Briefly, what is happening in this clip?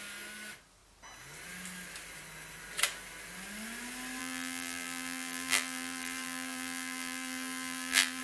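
Electric motor of a curved vertical blind track running.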